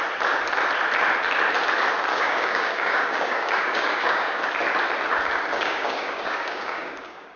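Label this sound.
applause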